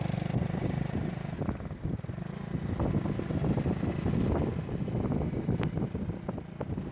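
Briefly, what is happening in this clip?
A vehicle engine running steadily at road speed, mixed with rough, irregular wind rush and buffeting.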